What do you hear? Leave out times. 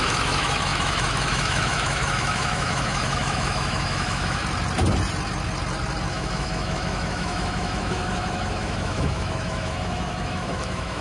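2006 Ford F-450's 6.0-litre Power Stroke V8 diesel idling steadily.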